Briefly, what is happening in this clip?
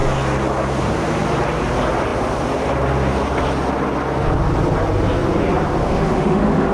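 Jet engine noise from a formation of military jets flying overhead: a steady rushing sound with no clear pitch.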